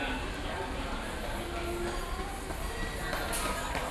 小港區港興里, Kaoshiung City - In the temple plaza
In the temple plaza